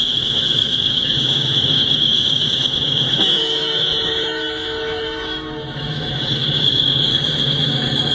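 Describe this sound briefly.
Canadian Pacific diesel locomotive sounding its multi-note air horn in the grade-crossing pattern: two long blasts, a short one.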